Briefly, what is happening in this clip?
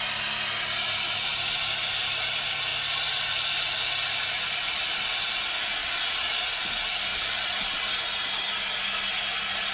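A machine running steadily: an even hiss with several steady whining tones in it, holding level throughout.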